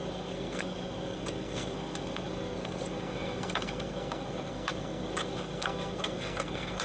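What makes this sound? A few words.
handling clicks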